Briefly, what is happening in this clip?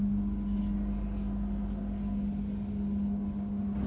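Newark AirTrain car.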